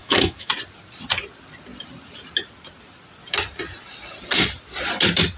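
Scattered small clicks and light knocks of metal and plastic lens parts as the metal bayonet mount is fitted onto a Samyang 35mm f/1.4 lens during reassembly, the sharpest about four and a half seconds in followed by a quick pair.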